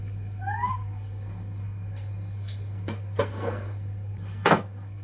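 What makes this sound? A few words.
cat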